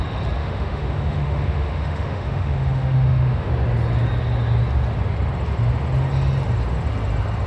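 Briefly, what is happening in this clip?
Outdoor city ambience: a continuous low rumble that swells and fades unevenly.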